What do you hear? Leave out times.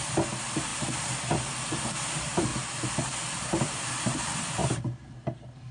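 Hand-cranked drum carder turning with a rhythmic clicking clatter as wool is drawn onto its drums.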